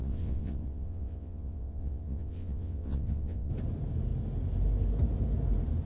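Car engine and tyre rumble heard from inside the cabin, moving slowly in traffic on a wet road. A low, steady rumble grows a little louder about four and a half seconds in, with faint, scattered ticks over it.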